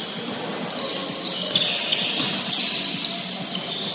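Basketball game on a hardwood gym floor: sneakers squeak several times in short, high squeals, with the ball knocking as it bounces on the floor.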